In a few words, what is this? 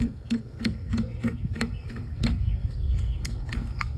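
clicks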